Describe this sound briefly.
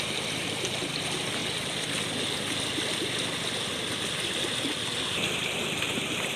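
Stream water rushing steadily through the narrow gap between two fishing-net wings set across a muddy creek, churning into whitewater.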